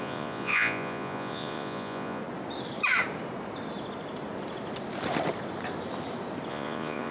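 Jackdaws calling: short sharp 'chak' calls about half a second in and again about two and a half seconds in, then a fainter one about halfway through, with faint high twittering of small birds behind.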